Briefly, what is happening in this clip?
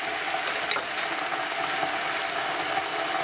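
Browned chopped onions frying in hot olive oil in a pot, a steady sizzle with fine crackling, just as ginger-garlic paste goes in.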